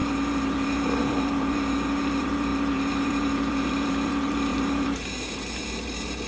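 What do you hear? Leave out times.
Single-serve pod coffee maker pumping hot water into a bowl of instant ramen: a steady pump hum over water streaming into the bowl.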